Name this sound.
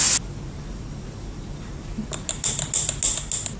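sizzling food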